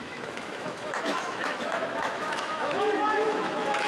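Ice hockey game heard from the stands: a few sharp clacks of sticks and puck in the first half, then shouting voices near the end over the arena's background noise.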